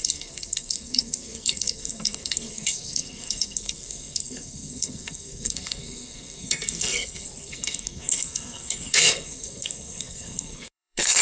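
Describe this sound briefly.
Bay leaves and whole spices sizzling and crackling in hot oil in a metal kadai, with a metal spatula scraping and stirring.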